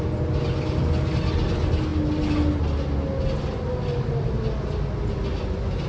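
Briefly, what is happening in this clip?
Cabin sound of a 2005 New Flyer C40LF transit bus under way, with its Cummins Westport C Gas Plus natural-gas engine and Allison B400R transmission.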